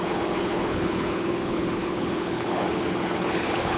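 Steady machine hum at one constant pitch, over a noisy background.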